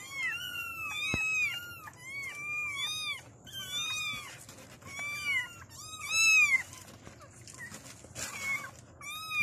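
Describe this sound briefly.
A litter of young kittens mewing over one another, many short high-pitched mews that rise and fall in pitch, calling for their mother.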